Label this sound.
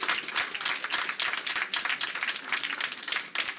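applause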